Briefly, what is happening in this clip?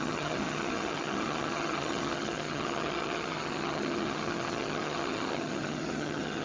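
Drill press boring a 3/4-inch hole in wood, with a shop vacuum running alongside to suck up the chips: a steady, even machine noise with a constant hum.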